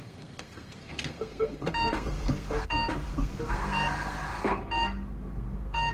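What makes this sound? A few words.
heart monitor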